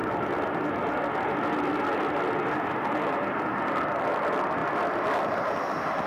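Airplane flying over, its engine noise loud and steady throughout.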